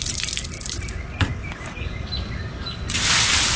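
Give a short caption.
Garden hose spray nozzle hissing as it rinses a catfish held in the hand, the water splattering onto concrete.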